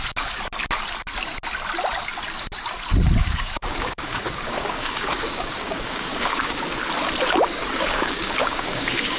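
Small stream trickling and running over rocks, with a few faint steady high tones above it. A single low thump about three seconds in.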